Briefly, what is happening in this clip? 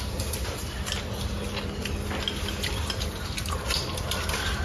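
Chickens clucking now and then in the background, over the light clicks of chopsticks and bowls at a meal and a steady low hum.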